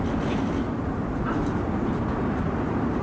Hures-la-Parade, France - Tempest
This is the night I was almost died. In a terrible tempest, temperature falled to -13°C. I was sleeping outside because of the hiking, it was not intended to be so hard. Here is the moment in the first barn I found, after the tempest.
6 March, 05:30